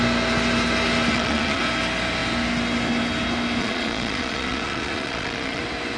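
Electric pump motor of an aviation fuel station running steadily with a hum, just switched on for fueling.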